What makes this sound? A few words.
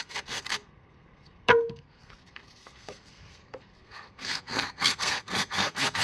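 saw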